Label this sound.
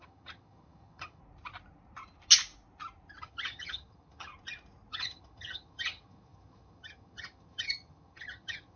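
budgie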